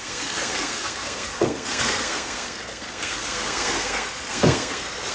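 Clear plastic sheeting rustling and crinkling as it is handled and pressed against a wall, with two brief knocks, one a bit under two seconds in and one near the end.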